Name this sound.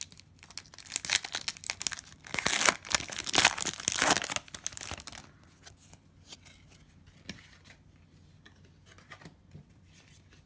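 card pack wrapper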